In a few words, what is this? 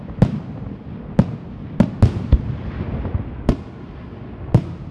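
fireworks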